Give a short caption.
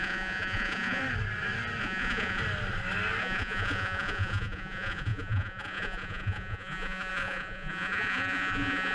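Racing snowmobile engine, heard on board, revving up and dropping back over and over as it accelerates out of each corner and eases into the next.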